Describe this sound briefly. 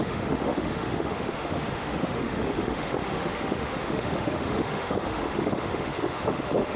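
Wind buffeting the microphone, over the steady rush of sea waves breaking on a rocky shore.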